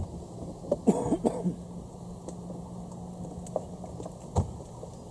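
A person's voice in a short cough-like burst about half a second in, over steady outdoor background noise. A low steady hum runs for a couple of seconds, and a few sharp knocks follow, the loudest near the end.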